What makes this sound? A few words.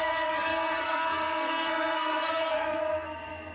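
train horn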